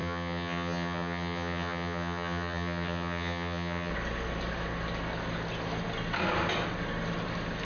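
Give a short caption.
Reef aquarium equipment running steadily: pump hum with the wash of circulating water.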